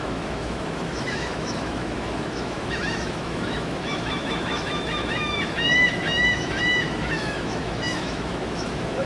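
Gulls calling, a string of short repeated honking cries, thickest and loudest for a couple of seconds just past the middle, over a steady background hiss.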